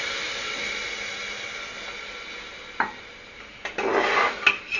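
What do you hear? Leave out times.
Water poured onto fried masala dal in a hot aluminium pressure cooker sizzles with a steady hiss that slowly dies away.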